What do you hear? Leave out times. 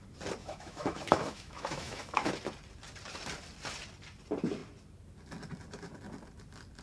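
Handling noise from a large cardboard speaker box: its straps being pulled loose, cardboard rustling and scraping, and irregular knocks and scuffs.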